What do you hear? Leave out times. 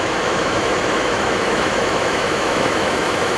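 Steady, even rushing noise on an airliner's flight deck on final approach: airflow over the aircraft and the ventilation.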